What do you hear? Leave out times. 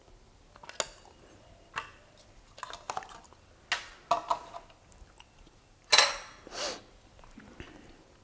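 Metal spoon clinking and scraping against a plate and a small plastic sauce cup.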